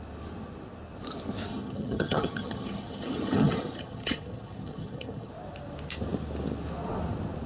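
Small metal objects being handled around a camping lantern: a few separate clinks and knocks, the loudest about three and a half seconds in, then lighter clicks about six seconds in.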